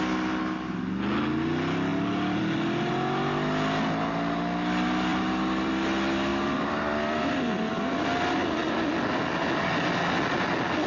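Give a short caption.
2018 Yamaha R1's crossplane inline-four, ECU flashed and catalytic converter deleted, running through a Graves carbon slip-on while riding.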